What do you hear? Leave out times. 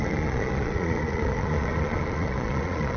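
A steady, loud, engine-like rumble, with a steel rake scraping and dragging through loose hot-mix asphalt.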